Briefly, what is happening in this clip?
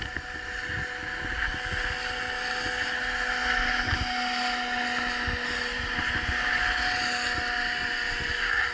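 Skis hissing and scraping over packed snow, swelling and easing with each turn, with wind noise on the microphone.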